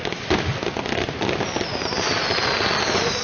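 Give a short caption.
Continuous fireworks barrage.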